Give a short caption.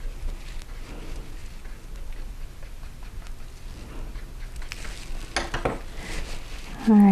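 A paintbrush knocking against a water jar.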